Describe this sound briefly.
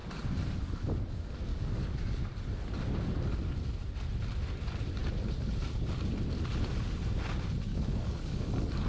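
Wind buffeting the microphone of a camera carried by a skier going downhill, with skis scraping and hissing over groomed snow.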